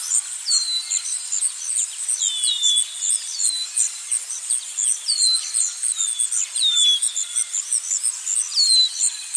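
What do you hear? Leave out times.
Natural outdoor ambience: a steady, high, rapidly pulsing insect trill.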